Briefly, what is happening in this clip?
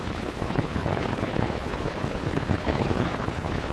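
Steady hiss with many small crackles and pops throughout.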